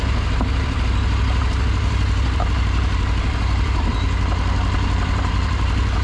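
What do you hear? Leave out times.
Motor vehicle engine running steadily on the move, a deep low rumble throughout.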